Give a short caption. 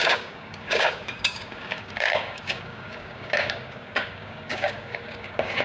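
A cylinder of Vietnamese fortune sticks (ống xăm) being shaken for a divination, the sticks clattering against each other and the cup in sharp rhythmic strokes.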